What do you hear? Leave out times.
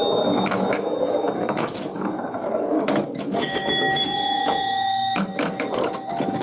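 1973 Gottlieb Home Run electromechanical pinball machine in play: relays, stepper units and score reels clicking and clattering.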